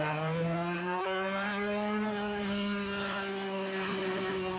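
Tuned 140cc two-stroke motorcycle engine with a Creampie racing exhaust, run hard on a chassis dyno: the revs climb steadily in one gear until nearly two and a half seconds in, then the throttle eases and the revs slowly fall away.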